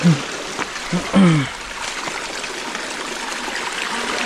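Creek water running steadily over a small waterfall. In the first second and a half there are three or four short, low vocal sounds that fall in pitch; the loudest comes about one and a half seconds in.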